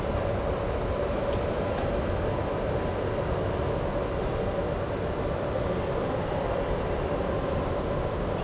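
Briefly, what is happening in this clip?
A steady, loud mechanical drone with a humming tone.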